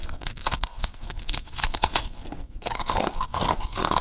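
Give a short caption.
Biting and chewing a lump of freezer frost: packed ice crystals crunching in the mouth, many quick crunches in a row without a break.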